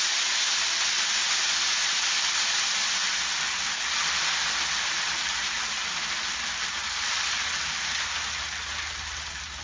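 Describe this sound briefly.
Beads cascading down through a 3D-printed polyester rain stick and striking the piezo discs inside it, a steady pattering hiss. It fades away.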